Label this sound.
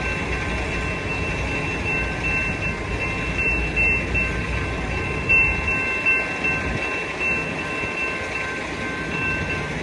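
crossing bell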